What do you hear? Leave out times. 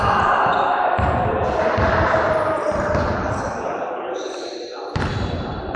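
Voices with repeated sharp thuds.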